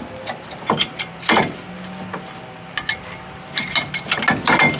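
Worn front brake pads of a 2012 Ram 1500 clicking and scraping against the rusted caliper bracket as they are worked back and forth by hand, stuck fast in the corroded bracket. Scattered sharp clicks and short scrapes, with a quicker run of clicks near the end.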